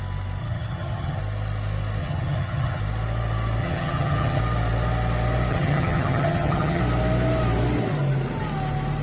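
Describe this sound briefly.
Farm tractor's engine running steadily as it pulls a disc plough through the soil, growing louder as it comes closer.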